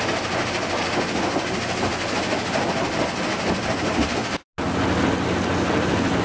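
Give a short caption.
Kue-Ken rock crushing plant running: crushers, vibrating screen and belt conveyors make a loud, steady, dense rattle, with crushed gravel pouring off a conveyor onto a stockpile.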